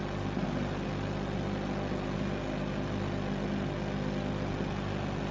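Steady background hum with several constant low tones and no clear events: the room tone of a hall.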